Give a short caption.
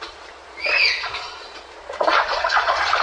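A kitten meowing several times as it is bathed, with water splashing in a plastic tub as hands wash it.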